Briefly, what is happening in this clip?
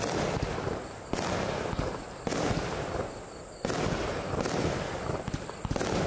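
Multi-shot consumer fireworks cake firing.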